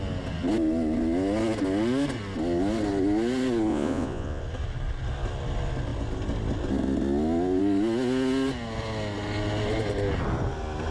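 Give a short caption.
Dirt bike engine ridden on a motocross track, its revs climbing and dropping again and again.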